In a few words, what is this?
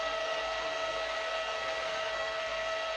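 lathe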